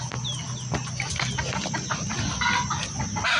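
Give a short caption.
Chickens clucking.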